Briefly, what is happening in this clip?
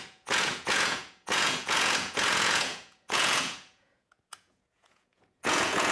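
Impact wrench hammering on a rusted rear suspension bolt, first in several short bursts.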